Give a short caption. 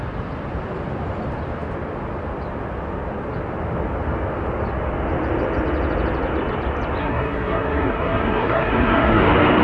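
Boeing 747-400 freighter's four jet engines at takeoff thrust.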